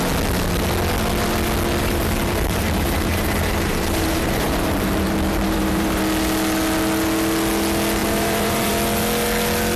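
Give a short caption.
Stock car's V8 engine at full speed, heard loud inside the cabin with road and wind roar.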